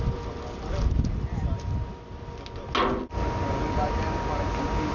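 An uneven low rumble, then about three seconds in a single loud sharp click and a brief dropout where the recording is cut, followed by steady outdoor background noise with a faint steady high hum.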